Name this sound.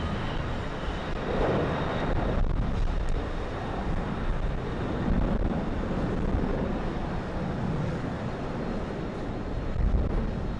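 jet engine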